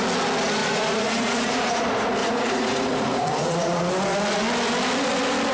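DTM touring cars' 4.0-litre V8 engines racing, loud, the pitch rising and falling again and again as they accelerate, shift and brake around the circuit.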